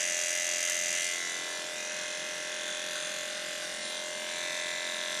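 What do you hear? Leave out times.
Cordless electric dog clipper running with a steady hum as it trims a dog's coat.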